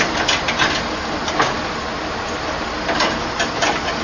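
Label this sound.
electrical panel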